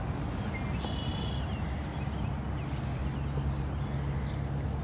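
A bird calling outdoors: a short, high call about a second in and a brief chirp near the end, over a steady low background hum.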